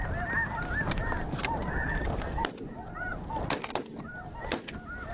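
Snow goose calls: many high honks from a large flock overlapping without a break, thinning out about halfway through. Several sharp cracks cut in during the second half, the loudest about halfway.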